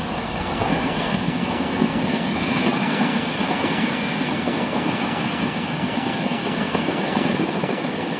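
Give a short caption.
Diesel-hauled passenger train passing close by.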